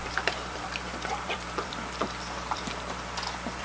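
A dog chewing and licking a soft treat taken from a hand: irregular small clicks and smacks, a few a second, over a faint steady hum.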